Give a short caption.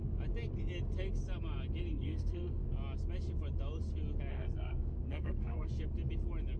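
Honda Civic Si's 2.0-litre four-cylinder engine, heard from inside the cabin, pulling at full throttle from first through fourth gear. The note climbs in pitch and drops sharply at three quick flat-foot shifts, where the Hondata ECU cuts the fuel injectors with the clutch in and the throttle held open.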